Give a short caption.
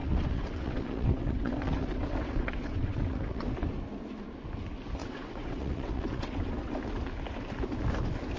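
Ride noise from an electric mountain bike on a wet, muddy trail: low wind rumble on the action camera with scattered rattles and knocks from the bike over stones.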